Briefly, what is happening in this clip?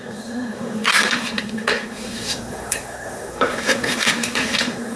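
A spoon repeatedly knocking and scraping against a blender jar and a glass bowl, sharp separate clinks and taps, as thick blended rice paste is scraped out of the jar.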